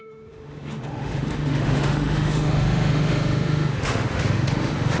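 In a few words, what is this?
traffic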